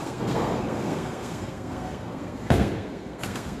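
Bowling ball rolling down a lane, then hitting the pins with one sharp crash about two and a half seconds in, followed by a few smaller clatters of pins, in a large echoing alley.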